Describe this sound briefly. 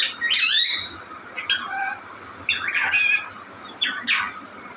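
Caged green parakeet calling: a quick run of four short, high calls.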